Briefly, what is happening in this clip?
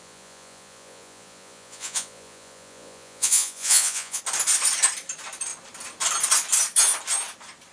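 Metal spanners and sockets clinking and rattling as a hand rummages through a tool tray.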